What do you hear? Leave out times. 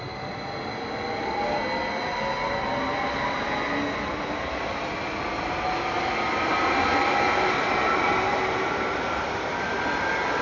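SBB FLIRT electric multiple unit pulling away past the platform, its traction motors whining in several tones that climb steadily in pitch as it gathers speed, over the rumble of the wheels on the rail.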